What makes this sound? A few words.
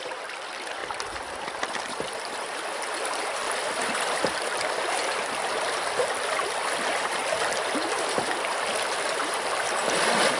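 river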